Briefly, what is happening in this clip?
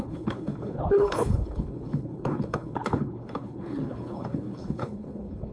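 A hamster gnawing and tugging at a wooden chew stick, giving many sharp clicks and scrapes, with rustling of wood-shaving bedding.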